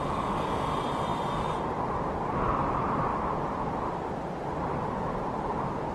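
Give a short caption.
Steady city traffic noise.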